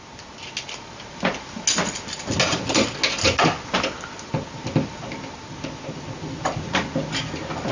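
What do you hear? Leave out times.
Plastic wall plate being fitted over an electrical outlet and screwed down by hand: scattered light clicks and small scrapes.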